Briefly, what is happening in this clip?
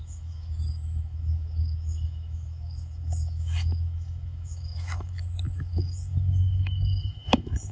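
Insects chirping in short, repeated high notes over a steady low rumble.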